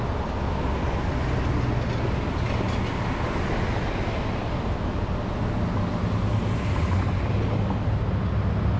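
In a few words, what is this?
car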